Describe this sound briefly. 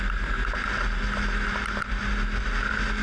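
Yamaha snowmobile engine running under the rider at trail speed.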